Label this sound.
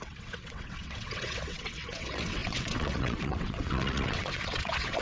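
water splashing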